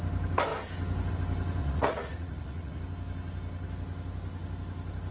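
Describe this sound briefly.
Portable band sawmill's engine running steadily.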